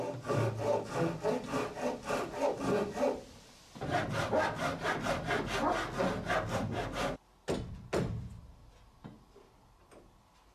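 Hand saw cutting through a wooden framing board in two quick runs of back-and-forth strokes, about four a second, with a short pause between them, followed by a few sharp knocks. The board is being trimmed down so it sits on the midline.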